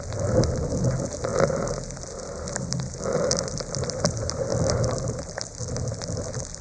Lithuania, Utena, Polystyrene foam on water
a piece polystyrene foam laying on water. recorded with contact microphones